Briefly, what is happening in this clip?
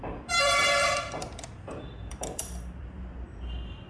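Metal clicks and knocks of parts being fitted by hand to an old sewing machine head.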